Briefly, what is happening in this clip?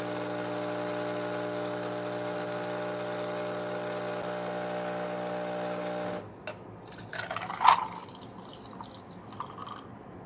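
Nescafé Dolce Gusto Genio S capsule coffee machine brewing.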